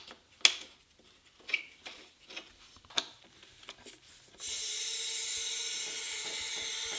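A few light clicks and knocks as the dirt bike's silencer is fitted onto the exhaust pipe, then, about four and a half seconds in, a steady hiss as the hydraulic motorcycle lift table is let down, stopping suddenly near the end.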